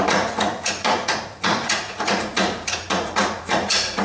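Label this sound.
ratchet wrench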